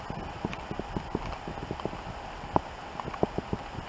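Footsteps crunching through deep snow, a Siberian husky and its walker, in a quick, irregular run of soft crunches with one sharper crunch a little under three seconds in, over a steady hiss.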